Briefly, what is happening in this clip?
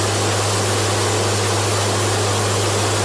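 Steady flight-deck noise of a WC-130J Hercules in flight: the low drone of its four turboprop engines and propellers under a constant hiss of airflow.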